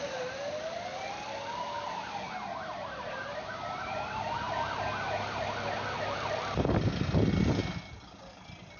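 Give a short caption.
Fire engine siren in wail mode.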